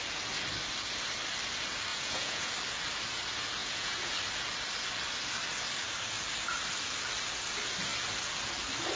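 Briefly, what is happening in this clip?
Bidet tap running, a thin stream of water splashing steadily into the ceramic bowl as an even hiss.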